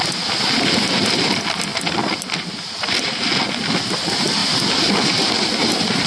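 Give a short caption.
Strong gusty wind buffeting the microphone, rising and falling, with rain beginning to strike the camera in scattered sharp ticks.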